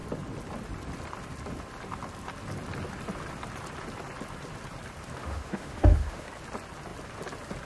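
Steady hiss and patter of heavy rain, starting abruptly, with one short, deep boom about two-thirds of the way through.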